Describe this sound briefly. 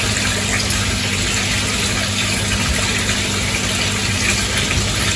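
Steady running water in a koi fry tank set-up, over a low steady hum from its pump.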